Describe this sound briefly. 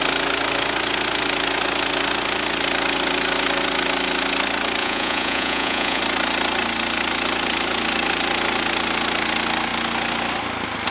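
Portable bandsaw sawmill running, its engine steady under the hiss of the band blade sawing through a log.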